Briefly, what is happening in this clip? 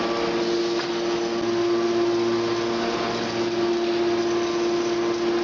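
Aluminium extrusion line machinery running.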